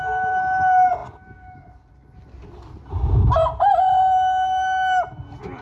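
A rooster crowing twice, each crow a long, drawn-out held call. There is a low rumble just before the second crow.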